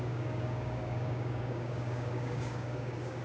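Steady low hum of a running ventilation fan, with a brief sharp click near the end.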